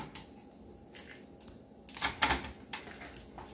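Knife cutting beeswax comb loose along the inside of a wooden hive frame, making a string of small, irregular clicks and ticks. There is a louder cluster of clicks about two seconds in.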